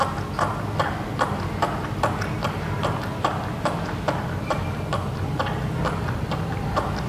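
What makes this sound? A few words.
monkey suckling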